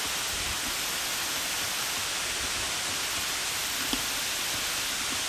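Steady, even hiss of an old camcorder's recording noise, with a faint click about four seconds in.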